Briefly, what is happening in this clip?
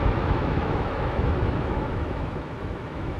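Airbus A310-300 freighter's jet engines on landing approach and flare, a steady rushing noise that slowly fades as the aircraft moves away down the runway, with wind rumbling on the microphone.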